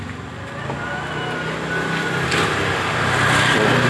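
A motor vehicle's engine passing nearby, a low hum that grows steadily louder toward the end.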